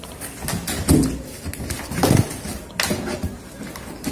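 Scissors cutting through the packing tape on a cardboard box, with a few separate sharp snips and crackles as the tape gives and the cardboard is handled.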